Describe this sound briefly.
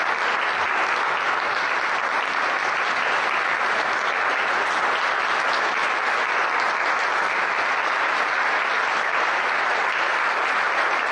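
Audience applauding.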